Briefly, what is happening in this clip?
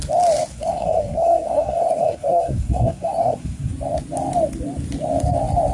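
Spotted dove cooing.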